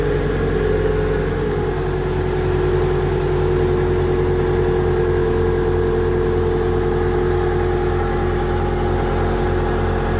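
Engine of an AirMan portable air compressor running at a steady low speed, a constant drone with a steady whine on top; the compressor reports this engine speed as a "Low engine rpm" fault.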